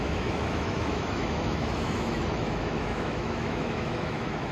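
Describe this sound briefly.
Outdoor wind blowing across the microphone.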